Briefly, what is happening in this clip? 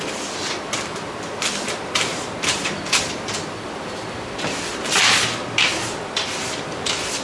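Silicone pastry brush and hand rubbing over butter-coated printer paper sheets.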